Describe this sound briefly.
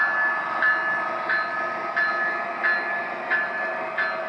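MTH O-gauge model diesel freight train running past on three-rail track.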